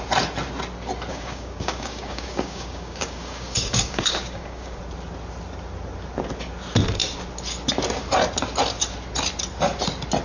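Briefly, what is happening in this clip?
Fabric shears snipping through upholstery fabric, trimming the excess close to the staples.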